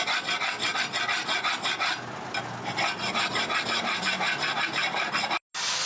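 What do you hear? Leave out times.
Fast, even rasping strokes of metal rubbed against a rusty steel plate, broken by a short pause.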